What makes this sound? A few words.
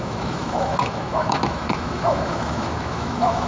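clicks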